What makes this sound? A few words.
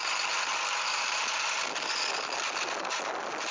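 tractor engine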